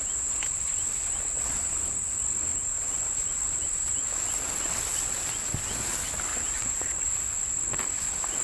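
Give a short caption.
Steady high-pitched chorus of insects.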